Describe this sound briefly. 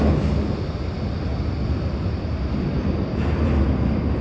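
Badner Bahn light-rail train passing through an underground tram station, its running gear rumbling steadily.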